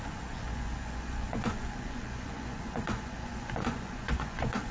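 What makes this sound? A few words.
computer mouse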